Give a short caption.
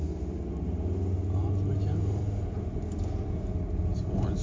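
Inside a moving SUV's cabin: steady low engine and road rumble.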